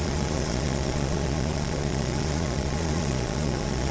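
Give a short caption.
Helicopter in flight: the steady drone of its engine and rotors, with a strong low hum, holding the same level throughout.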